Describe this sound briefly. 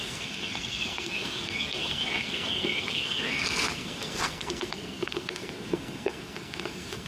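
Songbirds singing in woodland.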